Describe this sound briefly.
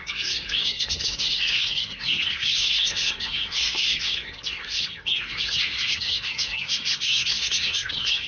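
Aviary birds, cockatiels among them, chirping and chattering continuously.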